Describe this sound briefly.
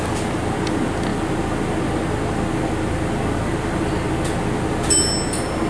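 Hydraulic passenger elevator cab travelling up between floors: a steady low hum and rumble.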